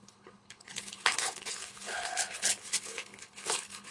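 Plastic shrink-wrap crinkling and tearing as it is peeled off a book, starting about a second in as a dense run of crackles.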